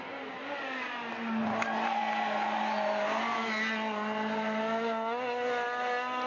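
Renault Clio rally car's engine held at high revs. It gets louder about one and a half seconds in, holds a steady high note, then rises in pitch near the end.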